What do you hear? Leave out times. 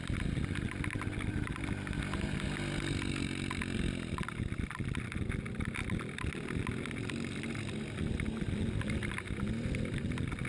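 ATV engines revving in a mud bog at a distance, their pitch rising and falling as the riders work the throttle through the mud, with scattered sharp ticks throughout.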